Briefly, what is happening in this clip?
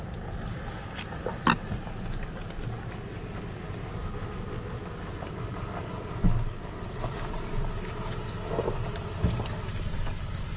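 A steady low rumble, as of wind buffeting the microphone outdoors. A handful of sharp knocks and taps come from eating at a wooden picnic table.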